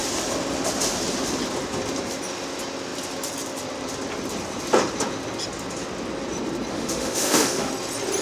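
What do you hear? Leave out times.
A Caterpillar 390F L excavator's diesel engine running under load while its Hydraram HCC-95V hydraulic concrete crusher breaks up bridge concrete, with grinding, scraping and clattering of concrete and steel.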